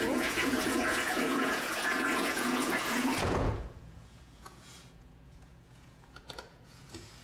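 A loud rush of gurgling water for about four seconds, like a toilet flushing, cut off by a heavy thud. After that it is quiet except for a few faint clicks.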